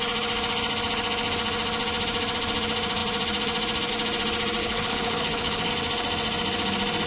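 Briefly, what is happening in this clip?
A bench gear pump and its electric motor running at a steady, constant speed: a continuous hum with several steady whine tones over a hiss of circulating water.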